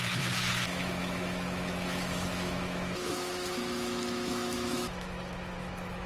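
Spaghetti, beef brisket and wild chives sizzling as they are stir-fried in a frying pan. The loud sizzle drops abruptly about half a second in, then continues more quietly over a steady low hum.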